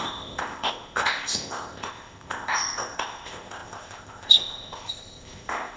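A table tennis rally: the plastic ball clicks sharply off the rackets and the table, about fifteen hits in quick succession, and the rally ends just before the end.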